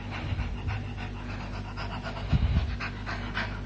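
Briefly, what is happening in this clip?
Small dog panting quickly while it plays at biting a leather glove.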